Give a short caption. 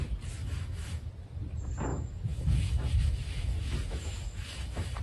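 Microfiber towel wiping polish residue off car paint by hand: a series of short, soft rubbing strokes, about ten in all, over a low steady hum.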